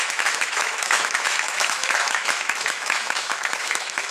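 Audience applauding, a dense patter of many hands clapping that slowly thins out toward the end.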